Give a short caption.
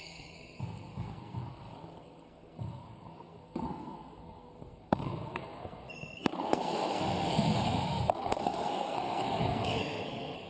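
Racquetball rally in an enclosed court: repeated sharp cracks of the ball off the racquets and walls.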